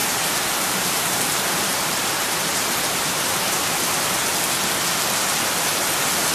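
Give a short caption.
Steady rain pouring down, an even, unbroken hiss of drops falling on ground and foliage.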